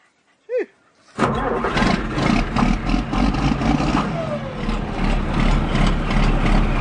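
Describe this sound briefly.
Farm tractor engine running, heard from the operator's cab with rattling.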